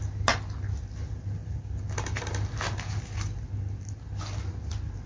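Fresh grape leaves rustling and crinkling as a stack is handled and pressed into a pot of water, with scattered soft clicks and one sharper click about half a second in, over a steady low hum.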